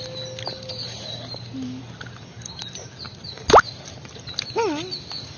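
A child's short, loud rising squeal about three and a half seconds in, followed a second later by a brief wavering vocal sound, over faint steady chirping of insects or birds.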